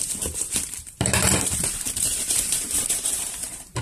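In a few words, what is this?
bubble wrap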